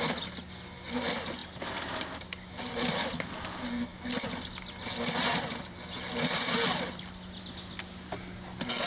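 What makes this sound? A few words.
sewing machine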